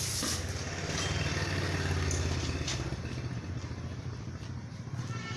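Compressed air hissing sharply from an air hose at a motorcycle's rear tire valve as the tire is inflated, cut off by a click about half a second in, followed by a low pulsing motor rumble that fades out.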